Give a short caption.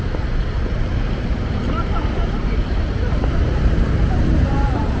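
City street ambience.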